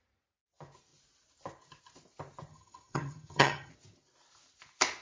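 Clatter of a plastic food storage box and its snap-on lid being fitted and pressed shut: a run of knocks and clicks, loudest a little past three seconds in and again about five seconds in.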